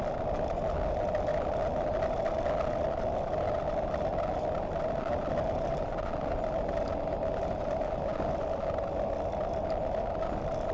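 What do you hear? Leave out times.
Volvo 8900LE city bus under way, its engine and road noise running steadily with a constant hum a little above middle pitch.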